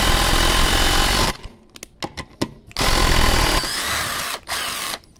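Parkside PDSSA 20-Li A1 cordless impact driver driving a 6×50 mm hex-head screw into a wooden beam through a 10 mm socket. It runs in two long bursts with a few short trigger blips between, the motor whine rising in pitch during the second burst, and stops suddenly about five seconds in.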